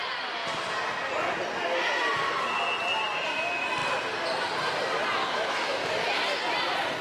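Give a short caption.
Busy indoor volleyball gym: many voices chattering and calling out, volleyballs bouncing and being hit, and short high squeaks, all blended into one continuous echoing din.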